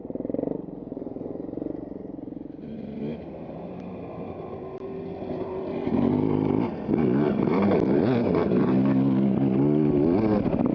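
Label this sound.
motorcycle engine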